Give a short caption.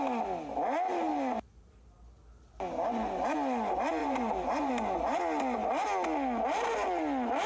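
BMW S1000RR inline-four sport-bike engine revved hard in quick repeated throttle blips.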